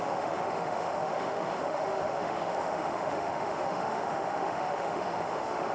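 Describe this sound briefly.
Propane burner of a small melting furnace firing steadily: a loud, even rushing noise that does not change, with the crucible of sterling silver inside held at melting heat.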